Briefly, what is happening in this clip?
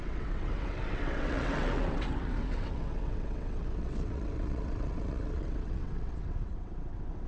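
Steady low rumble of a vehicle, with a voice in the background.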